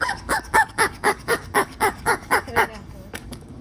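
Squeaky dog toy squeezed over and over: about four squeaks a second for nearly three seconds, then stopping.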